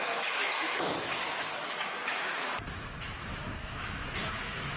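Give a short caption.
Ice hockey rink noise during play.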